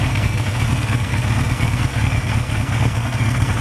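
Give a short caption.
1982 Suzuki GS air-cooled inline-four motorcycle engine under way, heard from the rider's seat.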